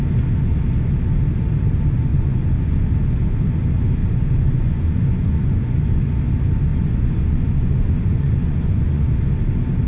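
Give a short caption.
Steady cabin noise of an airliner's jet engines and airflow, heard from a window seat during the approach to landing, with a faint steady whine above the rumble.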